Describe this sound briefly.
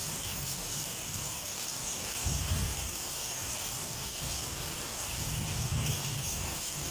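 Steady rain falling, a constant hiss, with low rolls of distant thunder.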